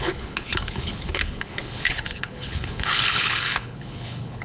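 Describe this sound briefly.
Die-cast toy cars handled close up: irregular clusters of clicks, rattles and scrapes as the model is turned in the hands and its doors and bonnet are opened.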